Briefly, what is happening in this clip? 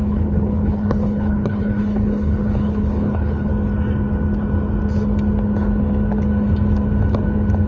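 Steady cabin drone of a Boeing 737-8 MAX taxiing, its CFM LEAP-1B engines at idle giving a constant low hum over the rumble of the aircraft rolling along the taxiway.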